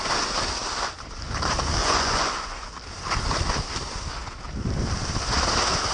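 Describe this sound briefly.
Skis scraping and hissing over packed snow through a run of turns.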